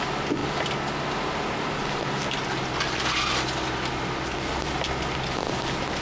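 4x4 engine running steadily, heard from inside the cabin as the vehicle rolls slowly over a rutted dirt track, with scattered knocks and rattles from the bumps. The low engine drone thickens a little about three seconds in.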